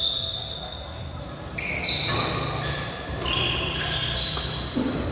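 Sports shoes squeaking on a badminton court floor during a doubles rally: a string of sharp, high squeaks, one at the start and several more overlapping from about two seconds in.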